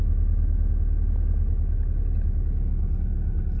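Mazda Miata NB four-cylinder engine idling steadily on a MegaSquirt standalone ECU, a low even rumble heard from inside the cabin.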